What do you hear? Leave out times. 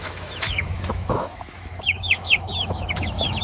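Adult chickens clucking a few times over a steady high insect hum.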